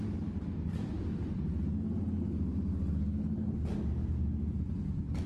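Yamaha V Star 1300's V-twin engine running at low speed, echoing in a concrete car park, with four short sharp knocks or clicks over the engine note.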